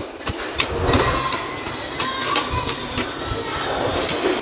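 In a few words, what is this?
rooster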